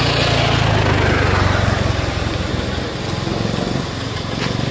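A motor vehicle's engine passing by: a low running hum that swells over the first second or two, then fades away.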